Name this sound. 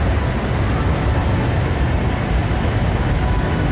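metro train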